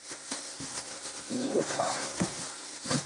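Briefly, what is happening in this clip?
Thin plastic bag crinkling and rustling continuously as cucumbers with salt, pressed garlic and dill are shaken and kneaded inside it, with sharp crackles every so often: the salt and seasoning being mixed through the quick-salted cucumbers.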